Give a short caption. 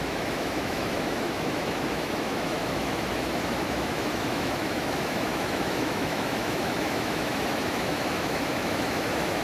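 Rushing river water, a steady even rush; the river is churned up after a night of rain.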